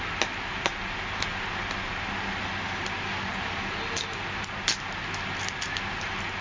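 Small sharp clicks and crinkles of a sealed plastic skincare container being handled and opened, a few at first and coming thick and fast from about four seconds in.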